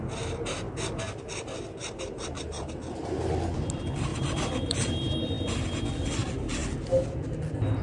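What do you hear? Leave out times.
Broad-tipped marker scratching over paper in quick back-and-forth colouring strokes.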